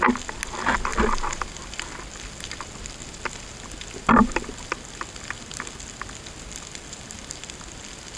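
Underwater ambience heard through a camera housing: near-quiet water with scattered faint clicks and crackles, a sharp click shortly after the start and a short knock about four seconds in.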